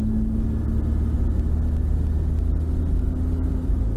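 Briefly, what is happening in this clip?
Inside the cab of a 1991 Ford Explorer under way: a steady heavy rumble from the engine and road.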